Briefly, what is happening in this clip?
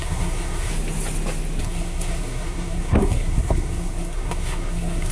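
Steady low drone of a fishing boat's engine and deck machinery at sea.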